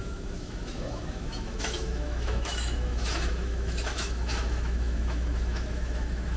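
Metal clinking and tapping, five or six sharp strikes spread over a few seconds, over a steady low hum that grows louder about one and a half seconds in.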